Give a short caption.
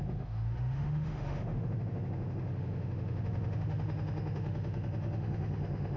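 Semi-truck diesel engine heard from inside the cab, pulling through the gears. The engine note and a high whine climb together.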